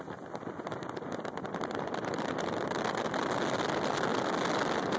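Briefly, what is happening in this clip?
Storm wind buffeting the microphone as a dense rushing noise full of crackles, growing steadily louder.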